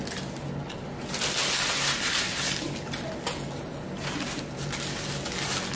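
Crunching of hard-shell tacos being bitten and chewed, with paper taco wrappers crinkling; the loudest stretch of crackling comes a little over half a second in and lasts about a second and a half.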